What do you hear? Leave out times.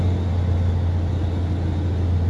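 Cirrus SR22's six-cylinder piston engine and propeller heard from inside the cockpit: a steady drone through the final approach and landing.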